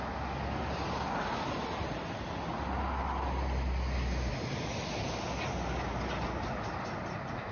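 Highway traffic passing close by: tyre and engine noise of a truck and cars going past. A low rumble swells to its loudest about two and a half to four seconds in.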